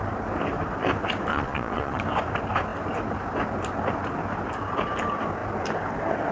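Close-miked chewing and wet mouth clicks from someone eating soft rice with papaya ghonto by hand, a string of short irregular smacks and clicks over faint hiss.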